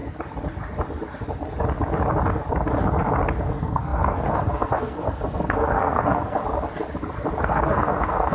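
Cyclone-force wind buffeting the microphone in uneven, rumbling gusts over heavy surf breaking on the shore. The gusts grow louder about two seconds in.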